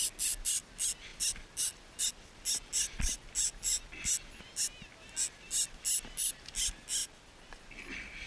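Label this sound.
fishing reel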